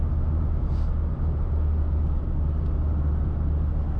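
Classic Mini's four-cylinder A-series engine heard from inside the cabin while cruising at a steady speed: an even low drone with road noise, no revving or gear change.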